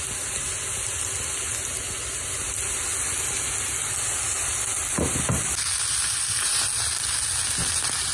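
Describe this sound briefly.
Shredded chicken and onions sizzling in a hot frying pan, with scattered short knocks and scrapes as a spatula stirs them.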